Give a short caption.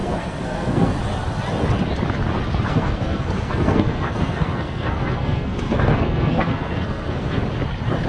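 Steady wind noise buffeting the microphone of a camera riding on a moving bicycle, a continuous low rumble with street traffic underneath.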